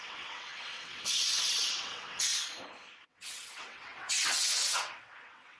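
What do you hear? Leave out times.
Compressed air hissing in three short bursts from pneumatic machinery on a solar panel production line, over a steady factory background noise.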